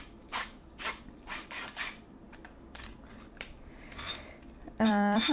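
Hand-turned pepper mill grinding peppercorns: a run of short grinding twists about two a second, growing fainter after a couple of seconds, from a stubborn grinder. A woman's voice sounds briefly near the end.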